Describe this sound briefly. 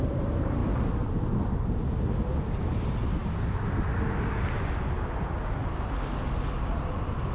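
Steady low rumble of a car driving on city streets: road and wind noise.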